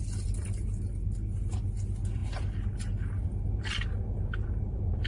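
Chewing and small mouth clicks from eating a chicken sandwich, with a short sip through a straw about four seconds in, over a steady low hum in a car's cabin.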